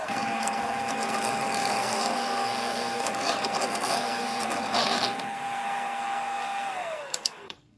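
Drill press motor running with a steady whine while the bit bores into wood, with louder cutting noise about halfway through. Near the end the motor is switched off and the whine falls in pitch as it spins down, with a few clicks.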